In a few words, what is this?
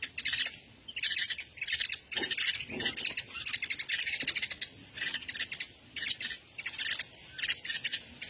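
bird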